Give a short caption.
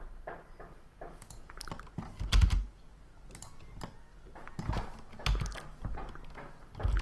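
Computer keyboard keys pressed in an irregular run of separate keystrokes, some heavier than others.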